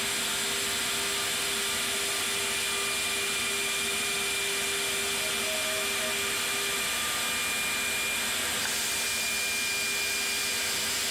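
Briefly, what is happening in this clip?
CNC stair routing machine's 7-horsepower router spindle running while its bit cuts into a wooden stair board, a loud steady machining noise with a high whine held throughout.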